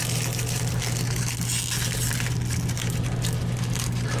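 Crinkling of a Lindor truffle's twist wrapper being unwrapped by hand, a dense crackle that thins out to a few scattered crackles near the end.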